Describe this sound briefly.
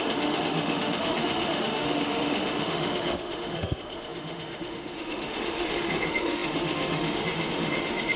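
Metal-working centre lathe running, its motor and gearing giving a steady mechanical noise with a thin whine.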